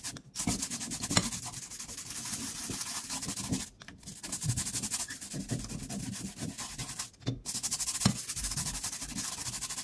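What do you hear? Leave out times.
A toothbrush scrubbing circuit boards wet with isobutyl alcohol.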